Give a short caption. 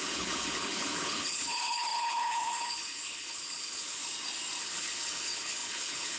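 Horizontal bandsaw mill cutting through a teak log.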